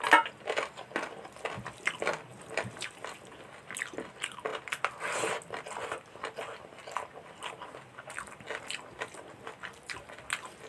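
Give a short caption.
Close-miked mukbang eating of rice and chicken curry by hand: chewing and wet mouth smacks, coming as irregular short sharp clicks throughout.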